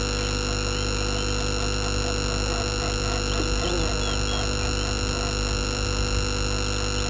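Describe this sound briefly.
Steady electrical hum and whine with many held tones from the live camera's audio line, with a few faint short animal calls scattered through it.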